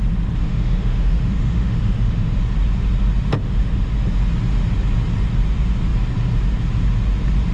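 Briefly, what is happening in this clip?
Steady rush and low rumble of airflow around a glider's cockpit on the landing approach, unchanging in level.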